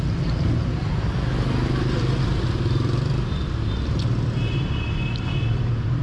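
Steady street traffic, mostly motorbikes and cars passing close by, with a few light clinks of a metal spoon against a plate.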